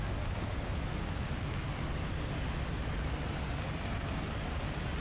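Steady busy city-street noise: a low traffic rumble under an even hiss, with no single event standing out.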